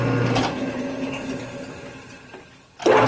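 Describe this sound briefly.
Geared metal lathe running at low speed with a steady hum and a few clicks from its controls.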